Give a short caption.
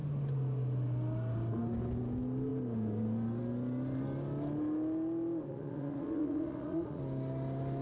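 Ferrari sports-car engines running through the gears. The engine note holds steady and steps in pitch at each shift for the first two-thirds.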